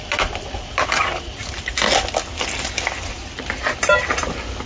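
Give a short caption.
Scattered clinks, taps and knocks of dishes and utensils being handled in a small kitchen.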